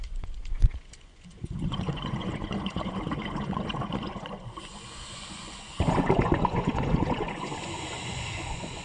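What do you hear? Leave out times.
Scuba diver breathing through a regulator underwater.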